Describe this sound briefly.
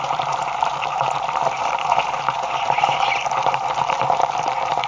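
Block of ice melting in water, heard through contact microphones frozen inside it: a dense, steady fizz of tiny crackles and pops.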